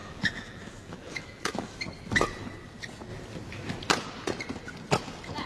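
Badminton hall ambience between points: scattered short knocks and brief high squeaks, typical of players' shoes on the court mat, over a low hall hum.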